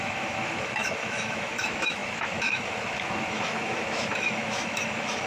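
Light, scattered clinks and scrapes on a ceramic plate as the last of the food is eaten from it, a dozen or so short ticks over a steady hiss.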